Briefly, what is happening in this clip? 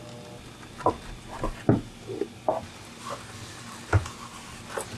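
Stanley utility knife blade cutting through leather on a cutting mat: a run of small ticks and scratchy clicks.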